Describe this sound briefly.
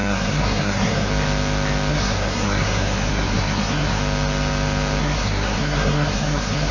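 Steady electrical mains hum: an unchanging low buzz made of many evenly spaced tones.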